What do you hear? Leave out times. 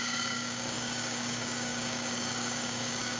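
Metal lathe running with a steady machine whine while a cutting tool turns a spinning wooden disc.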